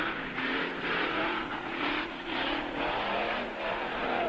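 Off-road vehicle engine revving, its pitch rising and falling several times over a steady noisy rush.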